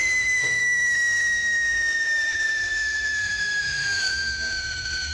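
Small ground fountain firework spraying sparks and giving a loud, steady whistle that slides slowly down in pitch, with a few faint crackles.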